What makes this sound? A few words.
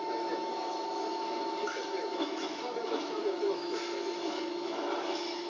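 stator dismantler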